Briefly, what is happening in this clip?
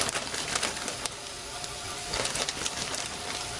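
Chicken and vegetables sizzling steadily in a frying pan, with a plastic bag crinkling and frozen broccoli florets dropping into the pan in several short bursts.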